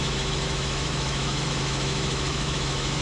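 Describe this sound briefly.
Helicopter in flight: the engine and rotors make a loud, steady drone with a strong low hum and no change in pitch.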